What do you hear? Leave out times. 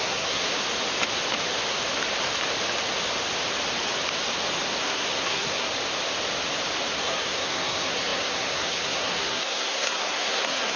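Mountain valley stream rushing steadily, an unbroken wash of water noise.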